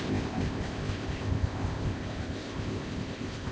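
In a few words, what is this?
freight train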